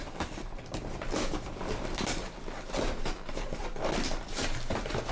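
Cardboard and plastic packaging of a Pokémon card collection box being handled and pulled open: rustling, with several sharp crackles spread through.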